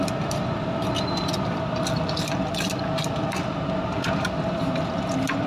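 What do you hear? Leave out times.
Metal scissors snipping through crisp fried batagor in a plastic takeaway box.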